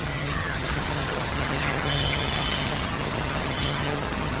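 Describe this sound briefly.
Street ambience with a steady rumble of passing road traffic.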